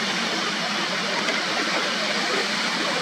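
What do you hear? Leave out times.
Ocean surf washing onto a sandy beach: a steady rushing hiss of small waves breaking along the shore.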